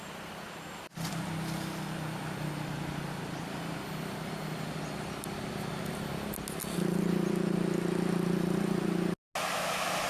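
A steady low engine drone starts suddenly about a second in and grows louder about two-thirds of the way through, with a couple of faint clicks. It cuts off abruptly and gives way to the even rush of a stream running over a low weir.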